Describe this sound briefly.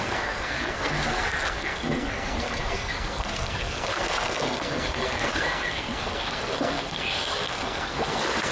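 Water lapping and splashing in an even wash, broken now and then by sharper splashes.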